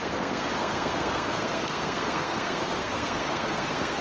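Steady rain falling on shallow standing water and wet ground.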